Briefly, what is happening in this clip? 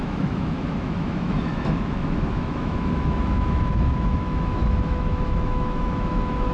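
Melbourne tram running on its street tracks: a low rolling rumble with a steady electric whine.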